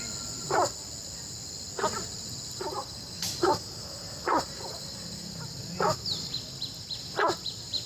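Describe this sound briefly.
Frogs croaking in a flooded field.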